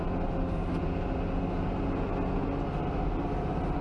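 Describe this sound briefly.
Yuchai diesel engine of a front-end loader running steadily under load as the loader drives along, heard from inside the cab, with its freshly refitted injection pump.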